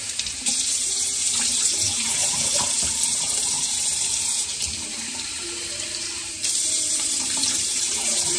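Water running from a sink tap in a steady hissing stream while a face is washed, its sound shifting a few times as the flow is interrupted and resumes.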